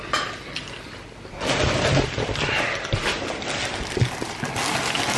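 A few light clicks of dishes and cutlery. About one and a half seconds in, a steady rustling, scraping noise with occasional knocks starts.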